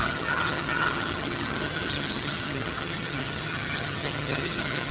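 Outdoor background ambience: a steady low hum with faint short high chirps in the first second.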